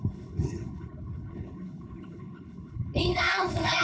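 Low room noise for about three seconds, then a high-pitched voice speaking loudly near the end.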